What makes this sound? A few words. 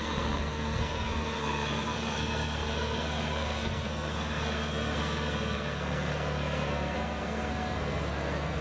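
tractor engine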